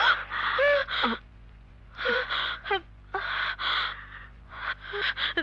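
A woman gasps loudly, then sobs in short, breathy, wavering bursts with brief pauses between them.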